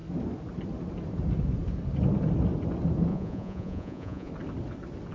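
Steady rain falling, with a low rumble of thunder that builds about half a second in, is loudest around the middle and slowly fades.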